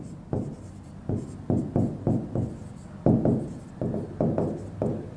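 Marker pen writing on a whiteboard: a run of short, faint strokes.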